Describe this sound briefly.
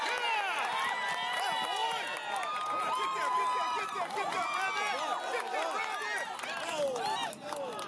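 A baseball crowd yelling and cheering after a ball is hit into play, many voices shouting over one another, some holding long calls.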